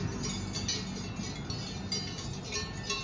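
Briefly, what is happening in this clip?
Cowbells on grazing cattle clanking irregularly.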